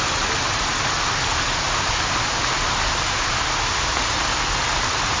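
Fountain water splashing steadily, with dozens of arching jets falling into the basin.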